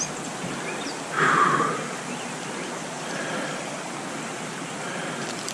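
Steady rush of running stream water, with a few quick high bird chirps near the start and one short, louder burst of noise about one and a half seconds in.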